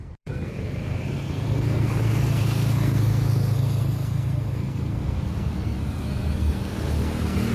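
A motor vehicle's engine droning steadily under a hiss. It comes in after a brief dropout and grows louder about one and a half seconds in.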